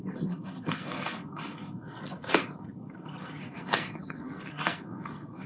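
Firework mortar shells being handled and set down by hand: a faint rustle broken by a handful of sharp clicks, roughly one a second.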